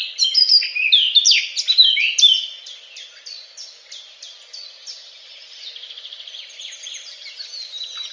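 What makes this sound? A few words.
hummingbird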